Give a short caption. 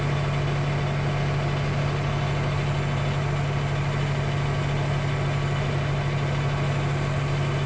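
Light aircraft's piston engine and propeller running steadily in flight, heard from inside the cockpit under the canopy: a constant low drone that does not change.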